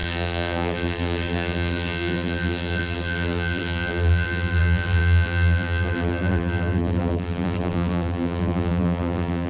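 Railroad crossing signal bell ringing steadily, then stopping about three quarters of the way through as the signals shut off. A heavy low rumble from the departing freight train runs underneath, and road traffic starts to pass once the crossing clears.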